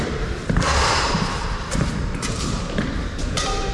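Badminton rally: rackets striking the shuttlecock a few times, with players' footsteps on the court.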